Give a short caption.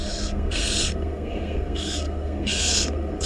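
Barn owl nestlings giving their begging calls.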